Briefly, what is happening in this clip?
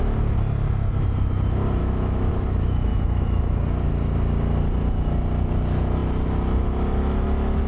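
Harley-Davidson Sportster V-twin engine under way.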